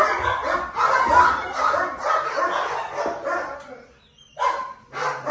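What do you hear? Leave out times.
Several dogs in shelter kennels barking almost without pause.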